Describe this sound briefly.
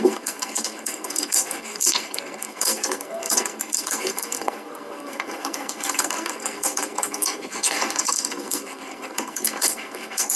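A small metal screw and a hand screwdriver clicking and scraping against the motor's mounting bracket as the screw is fitted and started by hand. Irregular light clicks and ticks.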